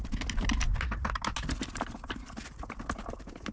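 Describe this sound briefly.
Irregular clicks, knocks and thunks of hands working on a Henry vacuum's plastic top housing: a T15 Torx driver undoing the screws that hold it together and the plastic shell being handled apart.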